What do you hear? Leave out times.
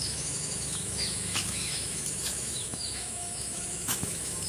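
Outdoor rural ambience.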